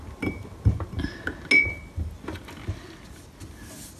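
Paintbrush clinking against a glass water jar as it is rinsed and loaded with water, a few sharp clinks that ring briefly, the loudest a little under halfway through. Faint brush sounds follow.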